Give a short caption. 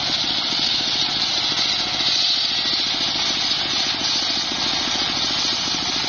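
Homemade belt-driven circular sawbench running steadily and ripping teak logs lengthwise, the engine drone mixed with the blade's high whine as it cuts, the whine swelling and easing from one stretch of cutting to the next.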